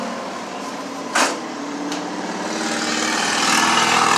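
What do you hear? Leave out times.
A hammer tapping a cable staple into a wooden framing board over electrical cable.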